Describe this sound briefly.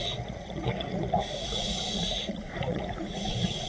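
Scuba regulator breathing underwater.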